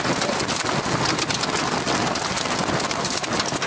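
Jet blast from a Boeing 737's engines at takeoff thrust: a loud, steady roar of rushing air buffeting the microphone.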